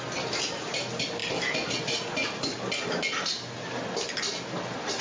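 Restaurant kitchen clatter: ramen bowls and soup spoons clinking and knocking in quick, irregular strikes as bowls are set up, over a low steady hum.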